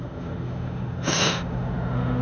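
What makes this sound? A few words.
fish splashing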